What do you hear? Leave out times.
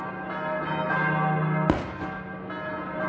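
Church bells ringing without a break.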